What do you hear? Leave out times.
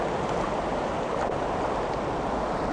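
Shallow river current rushing over stones, a steady wash of water close by.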